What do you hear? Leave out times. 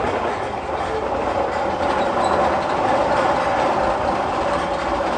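Magnum XL-200 roller coaster train being hauled up its chain lift hill: a steady rapid clatter of the lift chain and train running the whole time.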